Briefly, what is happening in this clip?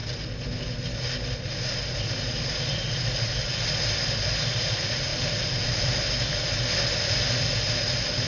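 Longboard wheels rolling fast on asphalt during a downhill run.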